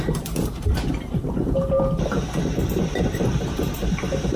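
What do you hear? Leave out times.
Soft handling sounds of small cucumbers being picked out of a glass bowl and packed into a glass canning jar, with a few faint clinks of glass.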